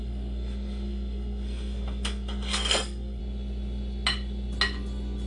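A metal spoon clinking against a glass mixing bowl as it stirs buttermilk marinade over chicken drumsticks: about four sharp clinks, each with a short glassy ring, in the second half.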